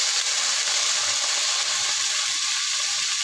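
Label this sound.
frying pan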